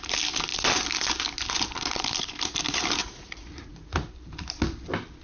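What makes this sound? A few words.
card pack wrapper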